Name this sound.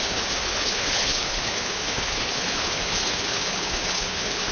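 rain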